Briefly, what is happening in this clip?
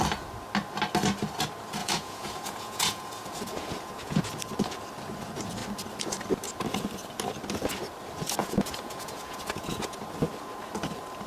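Aluminium bottom case of a 13-inch MacBook Pro being fitted back on by hand: faint, scattered small clicks and taps of metal as it is lined up and seated.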